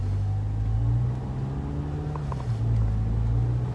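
A car's engine accelerating as the car pulls away from a stop, heard from inside the cabin: a low engine hum that swells at the start and rises in pitch, dipping once about three seconds in.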